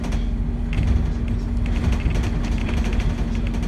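New Routemaster double-decker bus moving along a street, heard from inside on the upper deck: a steady hum over a low rumble.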